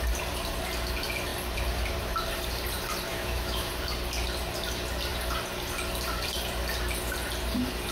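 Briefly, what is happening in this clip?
Water circulating in a Fluval Evo all-in-one aquarium: a stream of small trickling drips and plinks over a steady low pump hum.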